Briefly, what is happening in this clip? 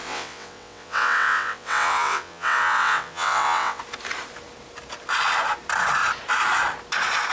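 Felt-tip marker drawing on a paper plate.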